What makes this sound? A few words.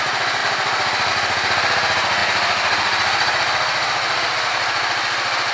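motorcycle engine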